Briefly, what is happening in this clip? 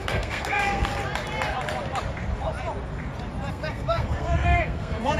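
Players and spectators shouting and calling out across an outdoor football pitch.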